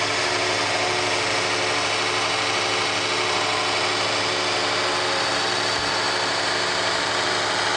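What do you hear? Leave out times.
Modified Dayton 2x42 belt grinder running steadily, its abrasive belt driven by a separate electric motor through a small round belt: a continuous motor hum and whine.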